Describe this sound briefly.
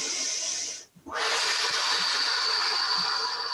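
A woman breathing deeply through a standing stretch.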